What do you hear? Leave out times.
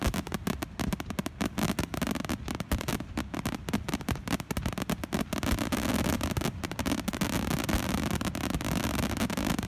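Dense, continuous barrage of aerial firework shells bursting with rapid crackling, packed with overlapping bangs.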